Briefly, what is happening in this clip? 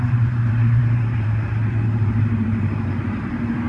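Vehicle exhaust through Jones Full Boar Flow Deflector performance mufflers.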